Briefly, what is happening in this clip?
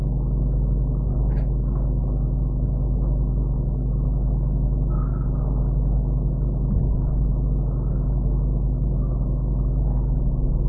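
Steady low electrical hum, a buzz of evenly spaced low tones that does not change.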